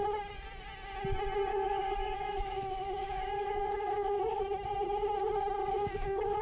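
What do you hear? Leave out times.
Mosquito buzzing in flight, its wingbeat making a steady high whine that wavers slightly in pitch and loudness.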